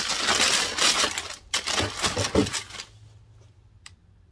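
Tissue paper wrapping in a shoebox crinkling and rustling as it is handled, with a few soft knocks about two seconds in. It stops about three seconds in.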